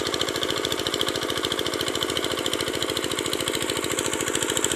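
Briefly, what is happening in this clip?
Small engine of a water pump running steadily, its sound jumping in level and tone several times.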